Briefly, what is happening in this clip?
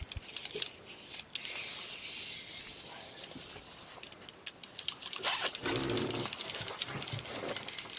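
Fishing reel clicking rapidly as line is reeled in, with rustling from hands and clothing.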